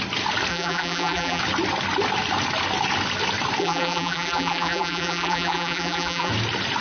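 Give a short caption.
Water from a newly fitted home filter running steadily from a tap into a plastic cup.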